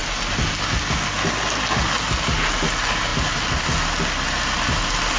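A large porterhouse steak burning in a grease flare-up on a grill: a steady rush of flames with fat sizzling and crackling, and scattered small pops.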